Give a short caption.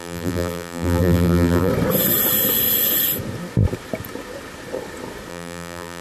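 A scuba diver breathing through a regulator, heard underwater.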